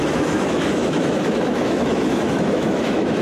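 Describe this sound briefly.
Boxcars of a long freight train rolling past close by: a loud, steady rattle of steel wheels on the rails, with scattered clacks of wheels over rail joints.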